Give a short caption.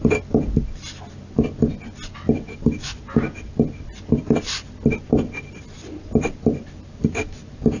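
Kawanishi Glass dip pen's fluted glass nib writing on lined loose-leaf paper.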